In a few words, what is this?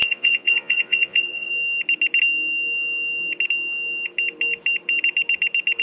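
laser receiver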